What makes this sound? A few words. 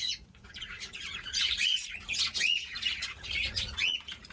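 budgie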